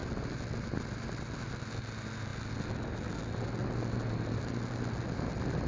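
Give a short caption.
Small quadcopter's electric motors and propellers buzzing, heard from the onboard camera, the pitch stepping up and down with the throttle.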